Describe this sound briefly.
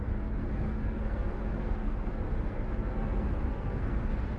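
A car driving along a highway: steady engine and tyre noise.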